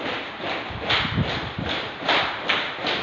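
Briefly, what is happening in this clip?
Bare feet of three people jogging in place with high knees on interlocking foam floor mats.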